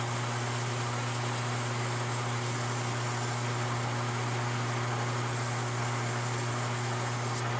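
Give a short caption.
Metal lathe switched on and running steadily with a low hum, while hand-held sandpaper is pressed against a small bearing adapter spinning on a rubber drum-sander arbor, adding a hiss.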